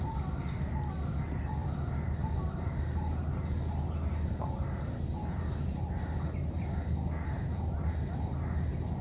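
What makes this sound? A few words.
animal chirp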